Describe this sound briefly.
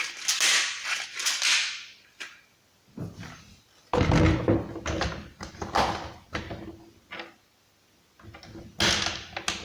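Hands working on a Husqvarna 236 chainsaw on a wooden table: a string of separate knocks and clunks of its plastic recoil starter housing and parts against the saw and the wood, with scraping and rustling between them.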